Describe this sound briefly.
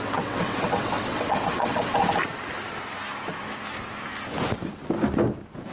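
Screwdriver tightening the screws on the underside of a wall-mounted EV charger's case: a run of small clicks and ticks over a steady low hum. After an abrupt cut come scattered knocks and rustles of handling.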